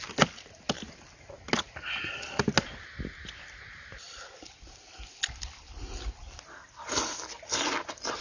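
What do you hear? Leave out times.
Close-up eating sounds: a man chewing and crunching boiled pig intestine and shredded banana-stem salad, with many irregular sharp wet mouth clicks and smacks.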